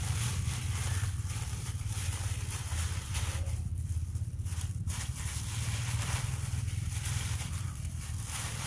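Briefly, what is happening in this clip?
Clear plastic bag crinkling and rustling as oranges are taken out of it by hand, in spells broken by brief pauses, over a steady low rumble.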